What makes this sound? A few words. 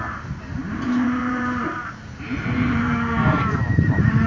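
cattle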